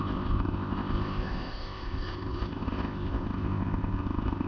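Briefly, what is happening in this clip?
Dirt bike engine running under changing throttle while riding up a rutted snowy trail, its revs rising and falling over and over, with wind rumble on the microphone.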